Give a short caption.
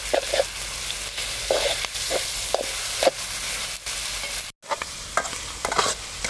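Food stir-frying in a hot pan.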